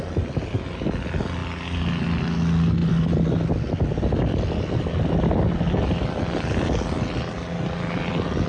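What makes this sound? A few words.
truck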